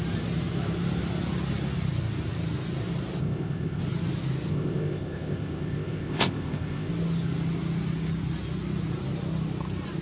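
A steady low engine-like drone, as from a motor running, with faint short high chirps over it and a sharp click about halfway and two more near the end.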